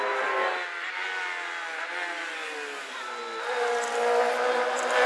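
Racing sidecar outfits at full throttle. One engine note falls in pitch about a second in, then another outfit's engine rises in pitch and grows louder as it comes closer, loudest near the end.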